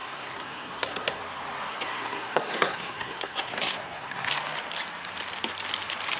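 Paper sheets and plastic packaging rustling and crinkling as they are handled, with many small scattered clicks.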